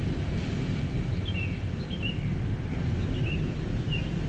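Outdoor background noise with a steady low rumble, and a small bird giving short, downward chirps, repeated every half second or so from about one and a half seconds in.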